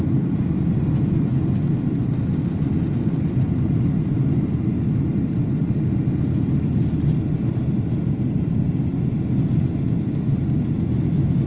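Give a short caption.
Jetliner's turbofan engines at takeoff thrust, heard from inside the cabin: a loud, steady, deep rumble through the takeoff roll and climb-out.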